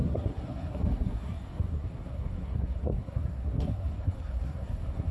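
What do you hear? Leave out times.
Wind rumbling on the microphone of a handheld camera carried outdoors, with irregular thumps from handling and walking.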